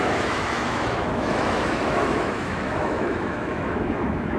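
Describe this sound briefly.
Airbus A320 airliner's jet engines at climb power just after takeoff, a steady rushing noise with no distinct tones.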